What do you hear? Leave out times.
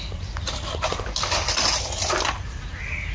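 Dry wooden sticks clattering and knocking as they are handled in a plastic crate and pushed into a wood-fired chulha. The knocks are short and irregular, and come throughout.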